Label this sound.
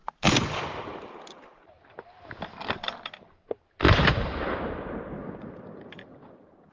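shotgun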